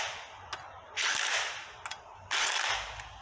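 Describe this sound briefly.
Cordless driver running in three short bursts as the water pump pulley bolts are snugged down.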